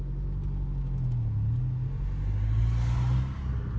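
Mini Cooper S R56's turbocharged 1.6 four-cylinder pulling under load, heard from inside the cabin, its note climbing for about three seconds. Then comes a short noisy rush, and the note falls as the throttle is lifted. The exhaust has been modified, cut and fitted with a plain tube.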